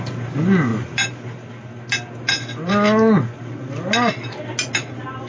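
Spoons and forks clicking on plates during a meal, with three low drawn-out vocal calls like a hummed 'mmm'. The middle call is held for nearly a second.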